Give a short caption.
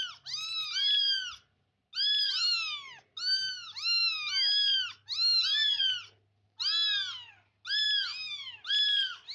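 A Persian kitten mewing over and over in short, high-pitched calls, often in quick pairs.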